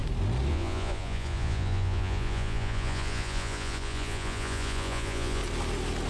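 FSO Polonez car driving up a gravel track and passing close by, its engine note rising about half a second in, over a steady rushing noise.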